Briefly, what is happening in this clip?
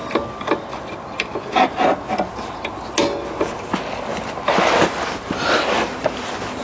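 Hand tool clicking and scraping on the brake adjuster behind a caravan's wheel drum brake as it is tightened and backed off: scattered sharp clicks and knocks.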